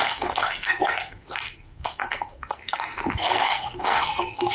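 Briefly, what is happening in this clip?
Silicone spatula stirring thick, sticky banana halwa in a kadai: faint, irregular squelching and scraping strokes as the mass is folded and pressed against the pan while it cooks down.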